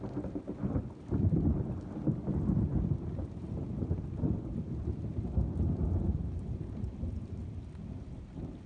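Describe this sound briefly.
Loud booming thunder.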